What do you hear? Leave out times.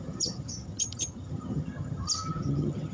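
Brown-throated sunbird giving short, sharp, high chirps in quick irregular runs, over a low background rumble.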